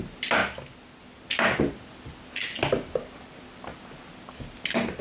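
Four sharp taps, about a second or more apart, each with a short ringing tail; the second is the loudest.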